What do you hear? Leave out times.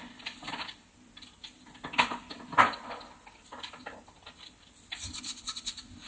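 Chopped walnuts sprinkled by hand over a sandwich, small pieces pattering and clicking onto the creamy topping and the wooden board in several irregular bursts.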